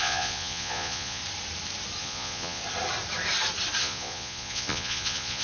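A dosa sizzling in oil on a hot non-stick tawa, with a wooden spatula scraping under it a few times as it is loosened and folded over. There is a sharp click about five seconds in.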